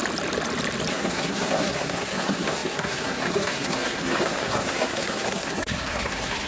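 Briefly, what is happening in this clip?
Steady sound of running water, like a stream, without a break.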